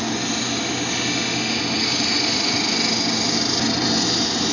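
Tiger eye stone ground against a wet 80-grit sintered diamond wheel on a running lapidary cabbing machine: a steady, loud grinding hiss.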